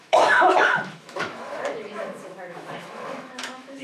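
A person's single loud, sharp cough about a third of a second in, followed by quieter room talk.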